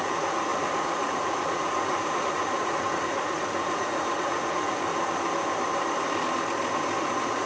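Schaublin SV52 milling machine running steadily: an even motor and gear hum with a clear, constant high whine.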